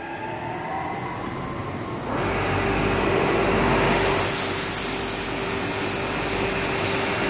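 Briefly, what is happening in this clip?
Industrial crate-washing machine running: its chain-driven roller conveyor and machinery give a steady mechanical rumble and rattle.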